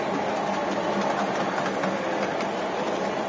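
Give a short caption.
Ride-on miniature railway train rolling along its track: a steady rumble of wheels on rail, with scattered clicks as the wheels cross the rail joints.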